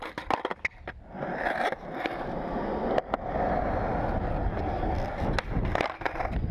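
Skateboard on concrete: a few light clacks of the board, then from about a second in the steady rolling rumble of urethane wheels over the skatepark floor. Sharp clacks of the deck cut through the rolling, with two close together near the end as the board is tipped up for a trick.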